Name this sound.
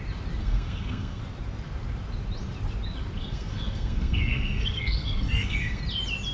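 bird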